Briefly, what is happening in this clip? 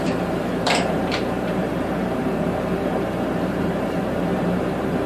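Steady background hiss and hum of a small room.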